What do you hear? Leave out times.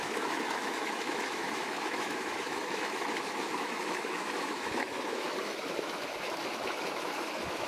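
Water flowing steadily along a shallow earthen channel, a continuous even rush with no breaks.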